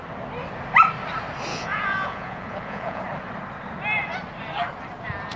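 A dog barking and yipping in a few short, high-pitched calls, the loudest and sharpest about half a second in.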